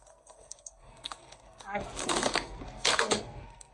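Packing tape being picked at and peeled off a cardboard parcel box by hand: light scratching and clicks, then two spells of rapid crackling tearing, about two seconds and three seconds in.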